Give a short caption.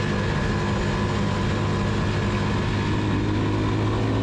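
Honda TR200 Fat Cat's single-cylinder four-stroke engine running at a steady cruising speed as the motorcycle rides along a dirt road, its pitch drifting slightly up and down.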